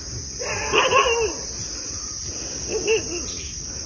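A dog giving two short whining yelps, the first and louder about a second in, a fainter one near three seconds. Steady chirring of insects runs behind.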